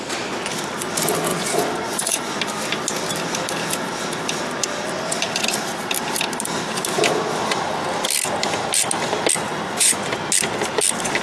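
Metal hand tools clinking, then near the end a run of sharp ratchet-wrench clicks about two a second as the replacement starter's mounting bolt is tightened.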